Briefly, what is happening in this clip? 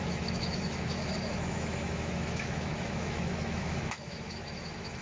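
Boat engine running steadily with a low, even hum.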